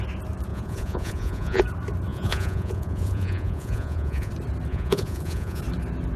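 A new rubber steering rack boot being worked onto the rack by gloved hands: faint rubbing and scraping with a few sharp clicks, the loudest about two seconds in, over a low steady background hum.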